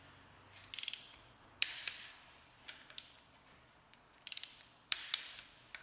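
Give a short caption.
Torque wrench clicking in short, irregular runs of sharp clicks with pauses between them, as the cylinder head bolts of a VW 1.8 TSI engine are tightened to 40 Nm, the first stage of head-bolt tightening.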